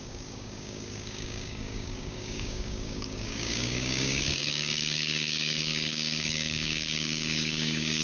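Piper Cherokee 180's four-cylinder Lycoming engine and propeller run up to full power for a short takeoff. The engine note climbs about three and a half seconds in, then holds steady at full throttle with strong propeller hiss as the takeoff roll begins.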